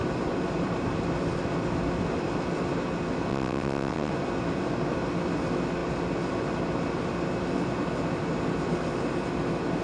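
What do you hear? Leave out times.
Steady mechanical hum with a constant low tone that holds unchanged throughout.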